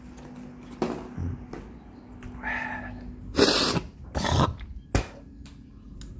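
Small white dog giving a short whine, then two loud, sharp barks less than a second apart.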